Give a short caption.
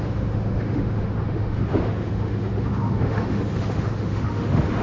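A boat's motor runs at a steady low hum.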